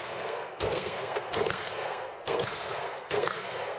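AR-style rifle firing about six shots at a steady pace, a little under a second apart, each shot trailing off in a long echo.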